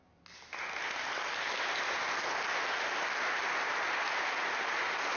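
The last pipe-organ chord fades away, then an audience starts applauding about half a second in and keeps clapping steadily.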